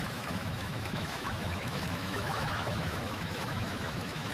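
Choppy open water lapping, with wind on the phone's microphone: an even, steady low rush.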